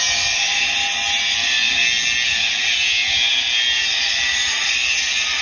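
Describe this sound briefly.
A power tool running steadily through the work on the gate extension, an even high-pitched hiss at constant level.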